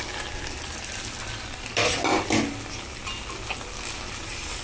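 Metal spatula knocking against a metal kadai three times in quick succession about two seconds in, over a faint sizzle of small shrimp frying with spiced mituli.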